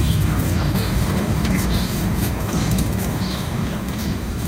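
Pinscher puppies eating dry kibble from bowls: faint, scattered crunching and clicking of chewing.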